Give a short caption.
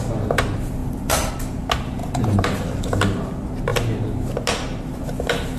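Othello discs clicking against one another and the plastic board as they are flipped and set down by hand.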